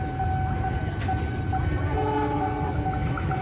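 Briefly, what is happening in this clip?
Train horns sounding in four separate blasts over the steady rumble and wheel clatter of an electric commuter train passing over a level crossing.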